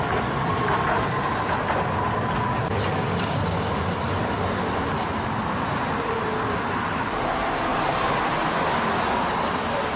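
Hiroden streetcar running on street-level tram tracks amid steady road traffic noise.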